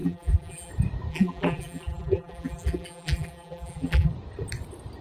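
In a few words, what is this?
metal clinks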